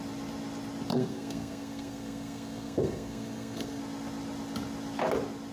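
A hand tool knocking and clinking against parts in a car's engine bay while rubber hoses are worked loose. There are three sharp knocks about two seconds apart and a couple of faint ticks, over a steady low background hum.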